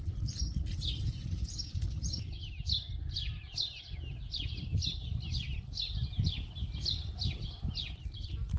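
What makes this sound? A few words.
bird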